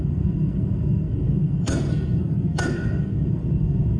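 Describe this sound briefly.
Hammer blows on a hand-held punch set against a red-hot mild steel bar on the anvil, hot punching the leaf hook.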